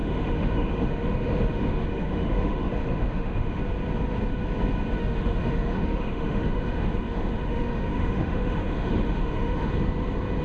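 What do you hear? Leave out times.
Steady drone of a high-speed ferry under way, heard from its deck: a constant hum with several steady tones over a rushing noise.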